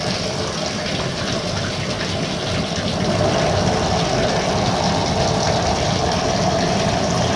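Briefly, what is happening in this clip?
Water running from a bathtub spout through a Delta single-handle mixing valve into the tub.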